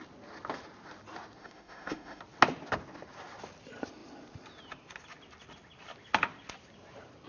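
Plastic push-pin fasteners being pressed into a car's plastic fender liner, making a series of sharp clicks and taps. The loudest click comes about two and a half seconds in, and a quick cluster of clicks follows a little before the end.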